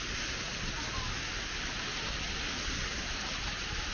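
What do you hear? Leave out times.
Wind buffeting the microphone as a constant fluttering low rumble, over a steady rushing hiss of seaside ambience.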